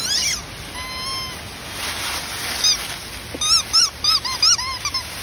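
Cairn Terrier puppies yipping and whining while they play: a rising whine, then a held whine in the first second and a half, and a quick run of short, high yips over the last two or three seconds.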